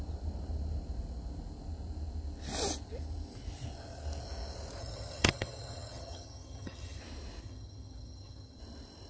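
Low rumble of a handheld phone camera being moved about, with a short breathy rush about two and a half seconds in and a single sharp click a little past halfway.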